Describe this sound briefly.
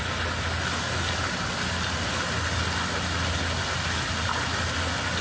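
Stone courtyard fountain splashing.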